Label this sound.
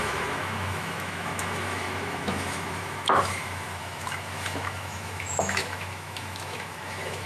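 pouring liquid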